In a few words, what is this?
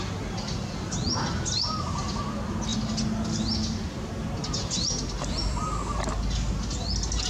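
bird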